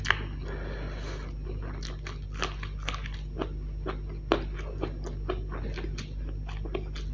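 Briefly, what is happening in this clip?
A person chewing and biting fried chicken leg and chow mein noodles, with many short, sharp crunchy clicks over a steady low hum.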